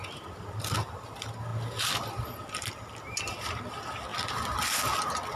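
Handling noise at a bamboo-and-wire bird trap as a caught bulbul is taken out: a few brief rustles and scrapes, about a half, one and a half and four and a half seconds in, with faint short bird chirps between them.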